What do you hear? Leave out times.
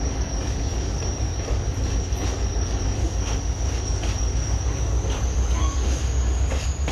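Heard from inside a vintage railroad passenger coach rolling along the track.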